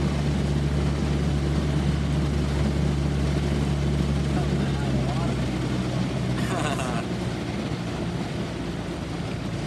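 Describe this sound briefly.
Small outboard motor of a motor launch running steadily at low throttle, a low, even hum over water and wind noise.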